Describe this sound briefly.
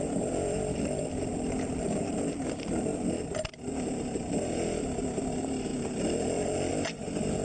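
Dirt bike engine heard from the rider's helmet.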